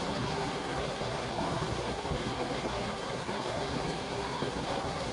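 1953 Philco-York console air conditioner running in cooling mode: a steady rush of air from the blower with a constant low hum underneath. The unit is blowing air at about 45 degrees from the grille.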